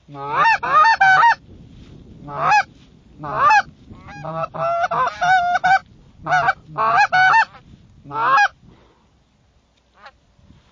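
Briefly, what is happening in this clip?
Canada goose calling blown close by on a hunter's goose call.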